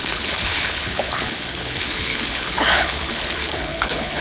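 Egg omelette frying in a nonstick pan, a steady sizzle of hot fat around it.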